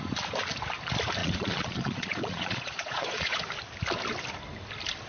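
Irregular splashing and sloshing in shallow water: a hooked fish thrashing at the surface on a fishing line while a person wades in to grab it.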